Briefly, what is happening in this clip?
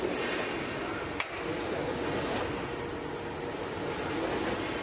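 Hidden-joint roof panel roll forming machine running, its steel forming rollers driven in a steady mechanical clatter with a constant hum and occasional clicks.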